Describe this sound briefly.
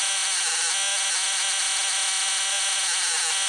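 Small electric fuel pump running, with a steady buzzing whine as it pumps nitro glow fuel through a line into a model plane's tank.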